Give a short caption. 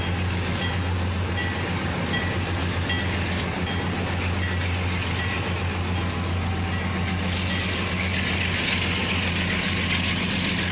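Diesel locomotive engine droning steadily as it pulls an Amtrak California bilevel passenger train away.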